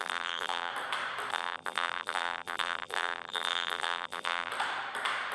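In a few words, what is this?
table tennis ball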